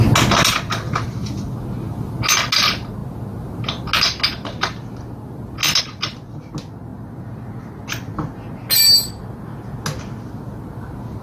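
Metal hand-tool clicks and clinks on a Honda GX35 brush cutter's engine as a new spark plug is fitted: a dozen or so short, scattered strikes, mostly in pairs, with one brief ringing clink about eight and a half seconds in.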